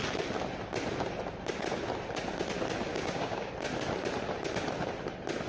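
Fireworks display going off: a dense, continuous crackle of bursting shells and fountains, with sharp bangs about twice a second.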